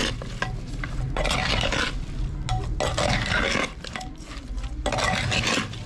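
A spoon stirring raw chicken, tomato, onion and cilantro together in an unglazed clay pot, scraping and squelching against the earthenware in about four strokes.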